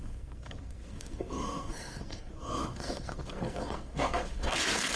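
Plastic medical packaging being handled and unwrapped: scattered rustles at first, then a loud, longer burst of rustling about a second before the end.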